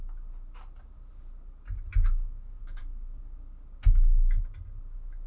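Typing on a computer keyboard: scattered irregular keystroke clicks, with two heavier dull thumps about two and four seconds in.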